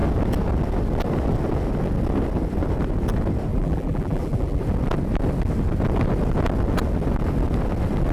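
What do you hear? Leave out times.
Wind buffeting the microphone of a helmet-mounted camera on a moving motorcycle: a loud, steady low rumble.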